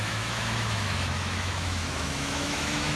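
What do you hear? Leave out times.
Cars driving past at a city intersection.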